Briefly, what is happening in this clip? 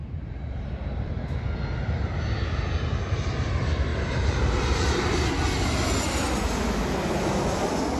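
Jet airliners landing, passing low overhead.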